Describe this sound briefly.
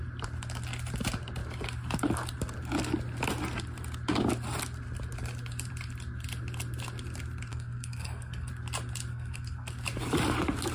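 Toy packaging being handled and opened: intermittent crinkling, rustling and tearing.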